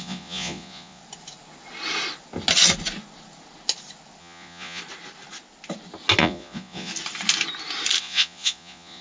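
Hands working at a small kitchen counter while topping a hot dog: short rustles and scratches with scattered light clicks, and one sharper knock about six seconds in.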